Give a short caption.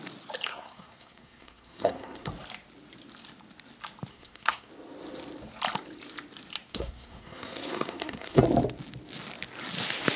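Kitchen handling at a stockpot of borscht.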